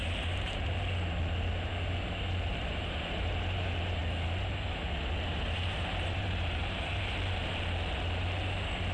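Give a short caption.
O&K RH120 E hydraulic mining shovel's diesel engines running in a loud, steady drone with a deep low hum as the machine digs.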